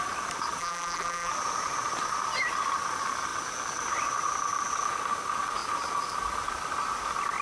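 Dusk chorus of caatinga insects and frogs: a steady, dense trilling, with a thinner high-pitched insect trill over it that stops about four and a half seconds in. A few faint, short rising calls cut through the chorus.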